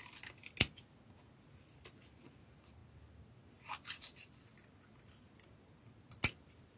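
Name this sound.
scissors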